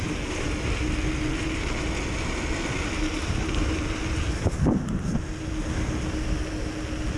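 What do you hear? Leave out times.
Wind rushing over the microphone of a handlebar-mounted camera on a fast downhill bicycle ride, with the tyres rolling on asphalt. A faint hum under the rush slowly dips and rises in pitch.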